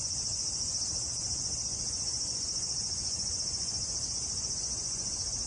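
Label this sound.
insects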